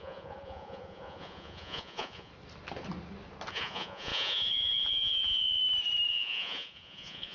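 A lit firecracker sputters with a few sharp cracks, then gives a loud hissing whistle that falls slowly in pitch for about two and a half seconds before cutting off.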